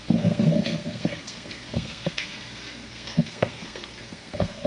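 Bible pages being leafed through: short, irregular soft taps and rustles.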